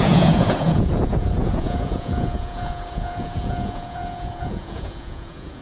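Yellow electric commuter train rushing past at close range, its wheel and running noise loud at first and then fading away as it recedes. About a second in, a train horn sounds one steady note for about three seconds.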